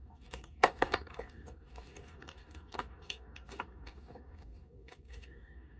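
Small plastic shampoo bottle being handled and opened: a run of light clicks and taps, the sharpest a little over half a second in.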